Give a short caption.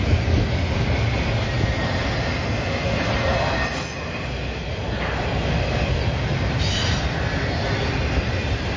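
Double-stack intermodal freight train rolling past: a steady low rumble of steel wheels on rail.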